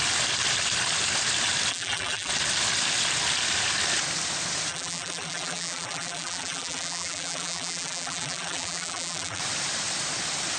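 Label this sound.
waterfall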